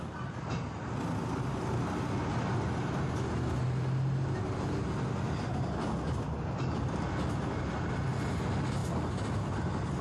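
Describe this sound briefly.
2013 Marcopolo Senior microbus on the move, engine and running noise steady and loud, with its brakes being applied as it slows.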